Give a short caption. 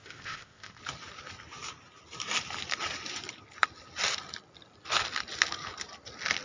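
Footsteps crunching through dry leaf litter and twigs.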